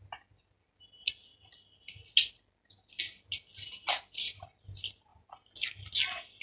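A person chewing a mouthful of food with the lips closed: faint, irregular wet mouth clicks and smacks.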